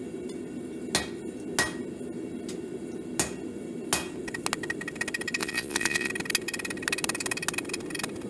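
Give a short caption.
Hammer strikes on red-hot steel on an anvil, coming in irregular runs.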